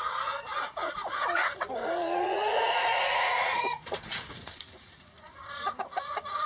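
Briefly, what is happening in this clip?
A backyard flock of chickens: hens clucking and calling throughout.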